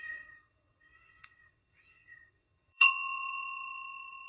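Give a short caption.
A cat meowing four short times, the last two fainter.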